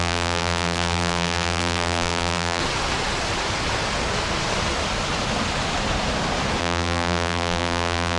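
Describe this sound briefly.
Water pouring over low concrete weirs in a drainage canal.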